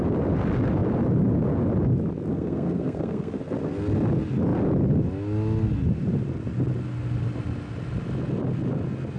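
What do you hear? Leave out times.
Scooter engine running on the move.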